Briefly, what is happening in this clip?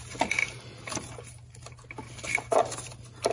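Scattered clicks, knocks and rustles of gloved hands working plastic wiring-harness connectors and wires loose.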